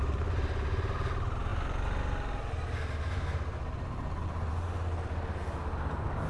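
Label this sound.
motorcycle engine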